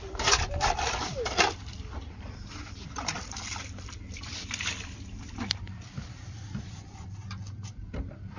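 Wet mortar being scooped and slapped with a trowel and bucket while laying concrete blocks: a cluster of wet scraping, splattering strokes in the first couple of seconds, then a few single ones, over a low steady hum.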